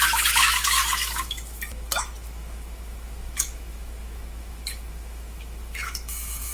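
A short splash of liquid, then four separate drips spread over the next few seconds. A steady high-pitched tone comes in near the end.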